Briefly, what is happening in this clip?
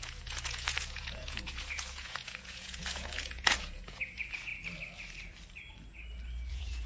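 A plastic courier mailer crinkling and rustling as it is handled, torn open and a small box pulled out of it.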